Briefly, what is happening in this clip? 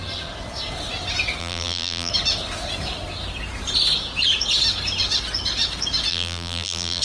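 A mixed flock of small aviary birds chirping and twittering in quick clusters, with wing flapping.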